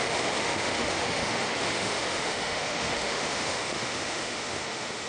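Steady hiss of static from a CB radio receiver with no station transmitting, slowly fading lower.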